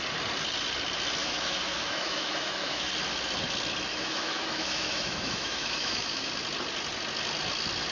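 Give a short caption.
Mobile crane's diesel engine running steadily under load as it hoists an overturned bus upright.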